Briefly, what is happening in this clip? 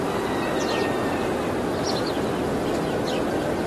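Small birds chirping faintly, many short high chirps scattered throughout, over a steady rural background hiss.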